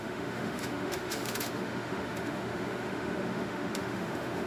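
Steady background hum of a small kitchen with faint plastic crinkles and ticks as cookie dough is squeezed from a zip-top plastic bag, and a sharper click near the end.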